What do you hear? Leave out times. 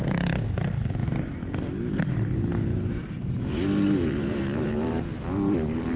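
Motocross bike engines revving hard and passing one after another, their pitch rising and falling as riders throttle up and back off for the jumps.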